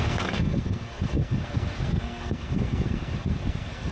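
Puffing on a tobacco pipe: a string of short, soft lip pops and smacks on the stem, several a second, after a single sharp click about half a second in.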